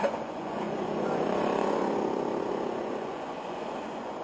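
A vehicle's engine running, heard inside the cabin as a steady hum that swells for a couple of seconds and then eases off.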